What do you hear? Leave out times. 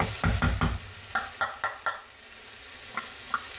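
A skillet of ground turkey, zucchini, diced tomatoes and green chilies frying on the stove.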